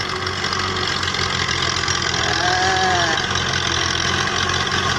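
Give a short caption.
Fiat 640 tractor's four-cylinder diesel engine running steadily under load while pulling a cultivator through the field, growing louder as the tractor comes closer.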